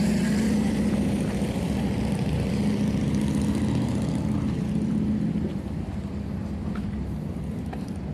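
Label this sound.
vehicle engine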